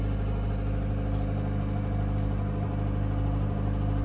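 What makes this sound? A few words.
pickup engine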